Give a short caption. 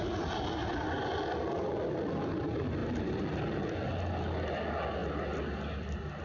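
HAL Tejas fighter's jet engine running at high power, first as a steady noise during the take-off run.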